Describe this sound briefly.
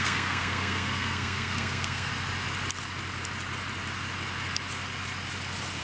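A motor vehicle engine idling steadily, a low hum under a steady hiss.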